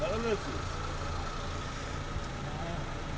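Daewoo Damas minivan's small three-cylinder engine idling steadily, a low even hum with a faint steady whine above it.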